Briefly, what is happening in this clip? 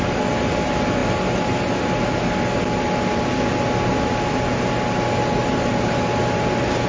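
TIG welding arc on 1/8-inch stainless steel plate, a fusion bead with no filler. It gives a steady hiss with a thin high-pitched whine, over a steady machinery hum.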